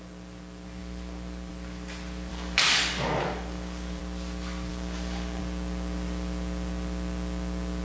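Electrical mains hum with a buzzy series of overtones from the chapel's microphone and sound system, growing steadily louder. About two and a half seconds in, a brief loud rustling burst comes from someone at the lectern, with a few faint clicks either side of it.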